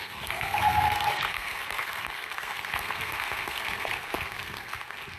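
Audience applauding in a large hall, the clapping swelling quickly at the start and slowly fading away near the end.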